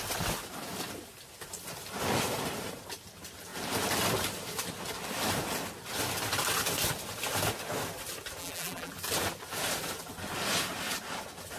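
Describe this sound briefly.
Irregular knocks, taps and scraping sounds, with a bird cooing.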